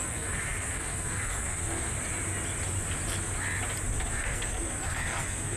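Countryside ambience: a steady high insect hum with faint, scattered bird calls and a low steady rumble underneath.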